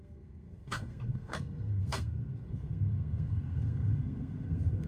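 Three sharp footsteps about half a second apart, then a steady low rumble, as a person walks off an airliner.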